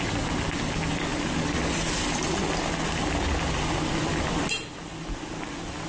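Battered pumpkin fritters deep-frying in hot oil in an iron kadai: a steady bubbling sizzle. A single sharp click about four and a half seconds in, after which the sizzle is quieter.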